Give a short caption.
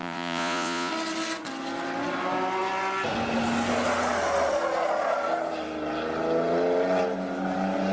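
Several fast cars lapping a race circuit one after another, their engines revving up and down through gear changes as they pass.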